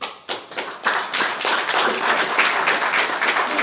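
Audience applause: a few separate claps at first, thickening within about a second into steady clapping from the whole room.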